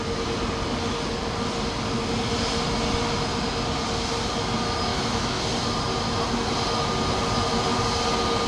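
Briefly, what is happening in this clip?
Airbus A320neo's CFM LEAP-1A turbofans running at taxi power.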